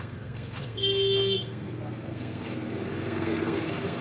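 A single short horn toot, about half a second long, comes about a second in over a steady low background rumble.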